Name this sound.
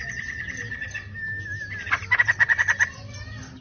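laughingthrush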